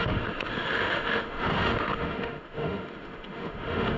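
Rustling and scraping of rubber-gloved hands handling a wet rope, with a few sharp clicks in the first two seconds.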